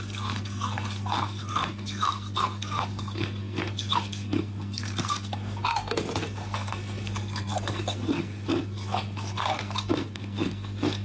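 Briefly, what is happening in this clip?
Hard ice being bitten and chewed: a quick run of sharp cracks and crunches as cubes break between the teeth, over a steady low hum.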